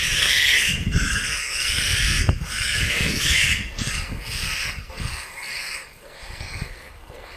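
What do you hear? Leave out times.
Newborn piglet squealing again and again while it is held and has its needle teeth clipped.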